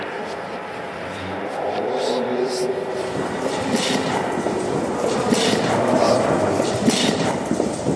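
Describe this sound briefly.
Indistinct voices over room noise.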